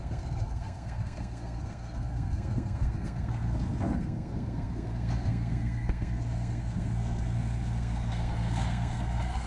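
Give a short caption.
Tractor engine running at steady revs.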